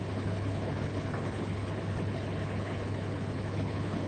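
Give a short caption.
Indesit IDC8T3 8 kg condenser tumble dryer running: a steady low hum over an even whirr from the turning drum and fan, unchanging throughout.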